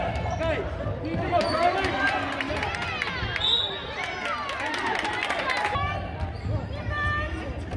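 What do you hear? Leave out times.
Basketball bouncing on a gym's hardwood floor during play, with repeated sharp bounces and short high squeaks, amid the voices of players and onlookers.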